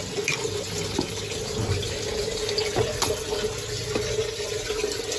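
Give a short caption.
Water running steadily from a tap on a pipe, a continuous splashing hiss, with a few short clicks and knocks of handling.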